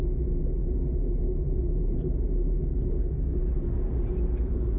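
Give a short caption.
Steady low rumble of wind and road noise on a bicycle-mounted camera while riding.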